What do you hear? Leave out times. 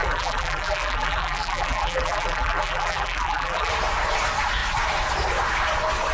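Flowing water: a steady, even rush that starts abruptly a moment in.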